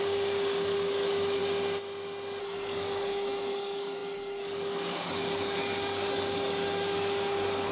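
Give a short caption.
CNC router spindle machining 15 mm thick aluminium plate: a dense, steady cutting hiss.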